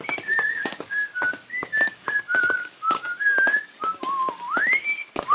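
Someone whistling a tune in short notes, ending in a two-part wolf whistle: a rising glide, then a glide that rises and falls. Sharp taps sound throughout.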